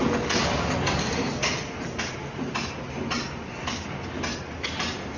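Several antique stationary engines running together, a low steady hum broken by sharp pops about twice a second, not quite evenly spaced.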